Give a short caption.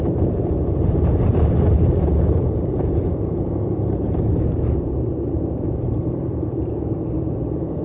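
Four-wheel drive's engine and drivetrain running under load in high range on a sandy dune track.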